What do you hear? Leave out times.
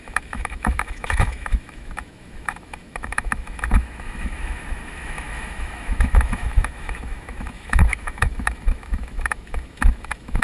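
Mountain bike rattling and clattering down a rough dirt trail, with a dense run of sharp knocks from the bike and tyres over bumps and some bigger jolts now and then. Under it is a low rumble that comes and goes, heard through a helmet-mounted camera.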